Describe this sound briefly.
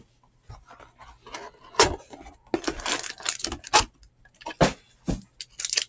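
Cardboard box and a foil trading-card pack being torn open by hand: irregular bursts of tearing and crinkling, with a few sharp clicks.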